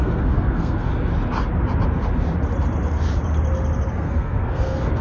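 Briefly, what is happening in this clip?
Ink pen scratching on sketchbook paper in short, irregular strokes, over a steady low rumble.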